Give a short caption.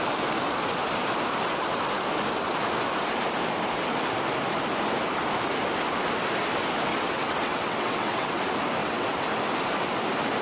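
Whitewater rapids rushing steadily, a continuous loud roar of churning water.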